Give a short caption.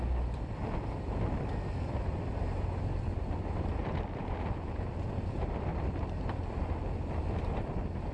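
Off-road vehicle crawling slowly over a rough trail, its engine rumbling low and uneven as the throttle changes, with knocks and scrapes from the body and brush now and then.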